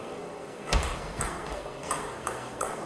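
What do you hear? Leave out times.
Celluloid-style table tennis ball clicking off paddles and the table, a scattered series of faint sharp ticks.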